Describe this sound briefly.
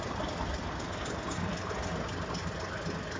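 WDS-6 diesel shunting locomotive running steadily as it slowly hauls a luggage coach along the track.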